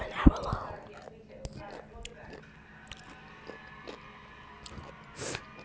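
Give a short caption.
A person chewing and biting food close to the microphone, with wet mouth noises.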